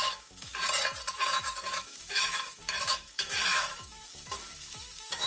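A metal spatula scraping and turning fried rice in a cast-iron skillet, in repeated strokes about one or two a second, with the rice sizzling over medium heat. The strokes thin out in the last couple of seconds.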